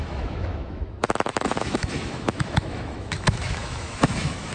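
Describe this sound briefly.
Aerial firework shells bursting overhead.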